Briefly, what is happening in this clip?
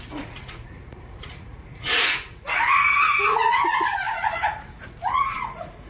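A woman screaming in fright.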